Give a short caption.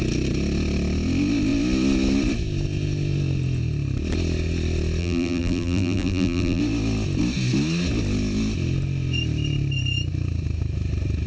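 Suzuki LT-R450 quad's single-cylinder four-stroke engine revving hard and easing off again and again as it is ridden over a dirt motocross track, the pitch rising and falling with the throttle and gear changes.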